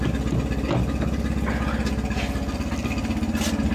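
Small auxiliary outboard motor idling steadily on a water hookup, with a sharp click about a second in.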